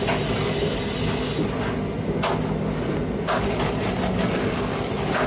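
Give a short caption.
Kitchen handling noises while food is prepared in a glass bowl: five short, sharp taps and knocks.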